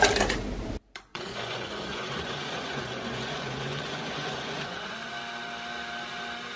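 Liquid poured into a personal blender's cup, then after a short cut the blender motor running steadily, blending partly thawed frozen smoothie ingredients. Its pitch shifts a little about four and a half seconds in.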